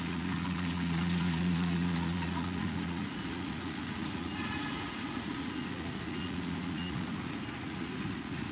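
Kubota rice combine harvester's diesel engine running steadily under load while it cuts and threshes, with the machinery clattering. The strong low hum weakens about three and a half seconds in as the machine turns.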